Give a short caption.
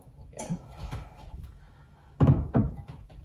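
Glass measuring cup set down on a wooden table: two knocks close together.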